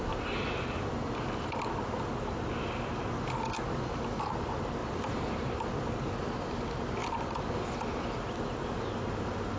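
Scattered light metallic clicks and taps of pliers working a brass fitting on a vacuum pump, over a steady faint background hum and hiss.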